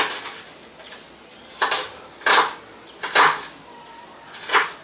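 Kitchen knife chopping onions on a wooden cutting board: about five separate chops at uneven intervals.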